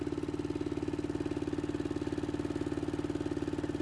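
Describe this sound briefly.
Dongfeng single-cylinder diesel engine running steadily, driving a circular saw.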